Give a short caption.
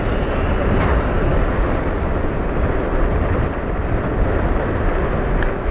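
Steady rush of wind buffeting the microphone, with road noise, while riding at speed; no engine note stands out.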